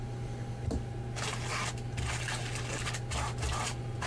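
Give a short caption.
A stack of freshly unpacked trading cards being handled in the hand, the cards sliding and rustling against each other in short spells.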